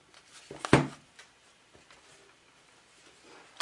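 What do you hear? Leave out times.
Light handling noise from a small radio transceiver and a plastic single-serve coffee pod being held against its case.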